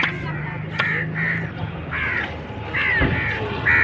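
Crows cawing over and over, short harsh calls coming several times a second. One sharp knock of the cutter's knife on the fish and wooden block comes about a second in, and a dull thump comes a little after three seconds.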